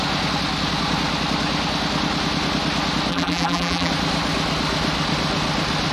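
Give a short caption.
Band sawmill running steadily, its blade sawing through a large damar (Agathis) log, with a continuous hum and a high hiss.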